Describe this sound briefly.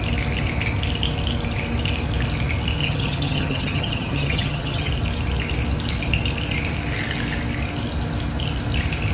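Shallow water of a small artificial stream trickling and dripping steadily over epoxy-coated rock.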